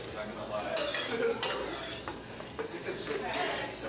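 Metal knife and fork clinking and scraping against a ceramic plate, with a few sharp clinks, the loudest about one and a half seconds in.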